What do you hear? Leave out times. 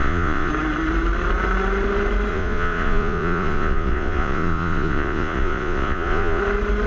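Go-kart engines running at racing speed.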